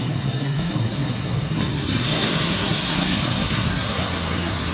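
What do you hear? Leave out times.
Suzuki Mehran's three-cylinder petrol engine idling steadily, heard from inside the cabin.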